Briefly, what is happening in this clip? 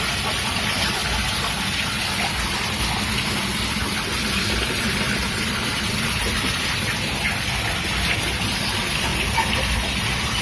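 Steady patter of rain.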